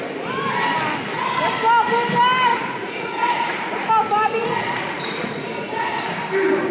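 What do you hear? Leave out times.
Basketball dribbled on a hardwood gym floor, with repeated bounces and sneaker squeaks during a game, under voices chattering in a large echoing gym.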